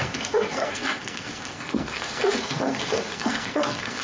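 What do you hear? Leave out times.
A litter of 23-day-old puppies eating their first solid food together from one round metal dish: continuous wet lapping and smacking with many irregular small clicks.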